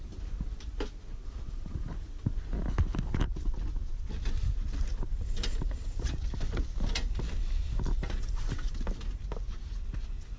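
Irregular footsteps, knocks and scuffs of someone moving about and handling things, over a heavy low rumble on the camera's microphone.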